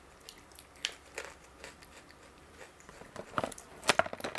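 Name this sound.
wrapper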